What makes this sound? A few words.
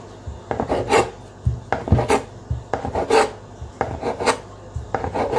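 knife cutting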